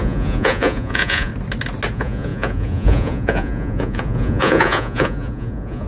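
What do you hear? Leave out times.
Irregular sharp plastic clicks and snaps as a plastic trim pry tool works apart the fairing panels of a Honda PCX 125 scooter, prying at the clips.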